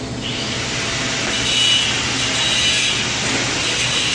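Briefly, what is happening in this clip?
TIG (argon) welding arc running on a test coupon with a steady hiss and a high buzz that breaks up now and then, as the welder lays the capping pass.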